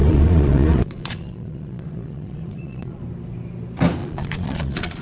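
Jet airliner heard from inside the cabin: a loud low engine rumble for about the first second, then a cut to a quieter steady drone with a few sharp clicks and knocks.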